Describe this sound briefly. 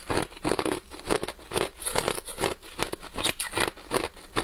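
Hard clear ice being bitten and crunched between the teeth: an unbroken stream of sharp cracks and crunches.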